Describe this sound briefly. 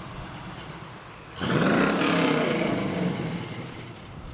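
Square-body Chevrolet C10 pickup's engine idling.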